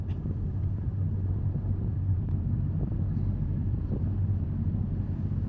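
Canal tour boat's engine running with a steady low hum as the boat cruises along.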